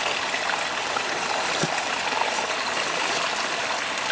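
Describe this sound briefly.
Steady rush of a flowing stream, with a few faint clicks scattered through it.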